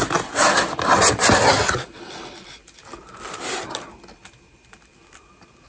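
Cardboard pizza box being opened: the lid and flaps scrape and rustle for about two and a half seconds, with a sharp tap about a second in, then a fainter rustle of cardboard a little later.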